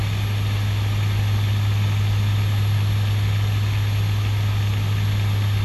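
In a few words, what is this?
turboprop aircraft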